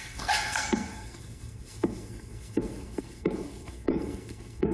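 Plastic squeegee swiping over wet paint protection film on a car side mirror, pressing out the slip water: a series of short, sharp strokes about one every three-quarters of a second.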